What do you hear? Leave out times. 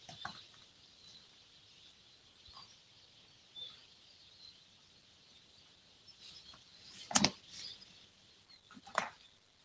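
Footsteps crunching through dry leaf litter and dead reed stems.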